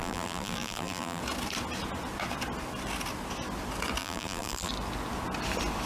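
Scissors snipping through card in a series of short, irregular snips, trimming off an overlapping edge.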